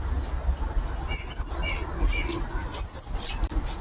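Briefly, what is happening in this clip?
Insects trilling.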